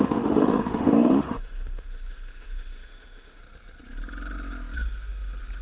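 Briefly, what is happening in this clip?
250 cc two-stroke enduro dirt bike being ridden off-road, its engine revving up and down again and again, with knocks and clatter along the way.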